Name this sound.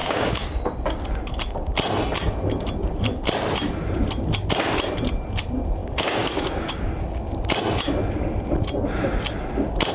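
pellet gun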